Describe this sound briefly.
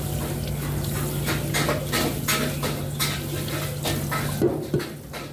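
Tap water running into a stainless steel sink while plates are scrubbed and rinsed by hand in rubber gloves, with frequent knocks and clatters of the dishes and a steady low hum underneath.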